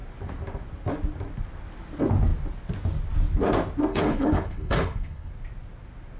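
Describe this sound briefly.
Plastic cat flap knocking and clattering in its frame as a cat pushes through it: a string of sharp knocks.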